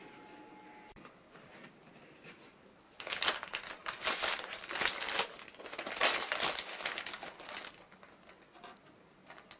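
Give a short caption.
Kitchen knife slicing through a melamine foam sponge block on a wooden cutting board: a run of short scratchy strokes.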